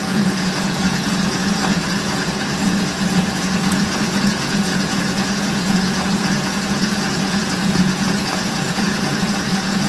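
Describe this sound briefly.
IM 10S spiral dough mixer running with a steady hum, its spiral hook kneading pizza dough in the stainless steel bowl during the final kneading after the salt is added.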